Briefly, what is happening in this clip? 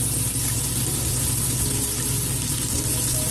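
Flour-dredged chicken pieces sizzling steadily as they shallow-fry in hot oil in a nonstick pan.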